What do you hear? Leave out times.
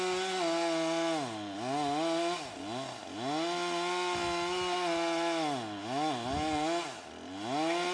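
Chainsaw cutting into a tree trunk, its engine pitch repeatedly dropping as the chain bites and climbing again.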